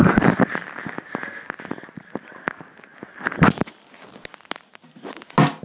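Crackling and clicking picked up by an iPad's microphone just after it fell into bath water, with handling knocks as it is retrieved. A loud wash of noise dies away in the first half second, and two louder knocks come around the middle and near the end.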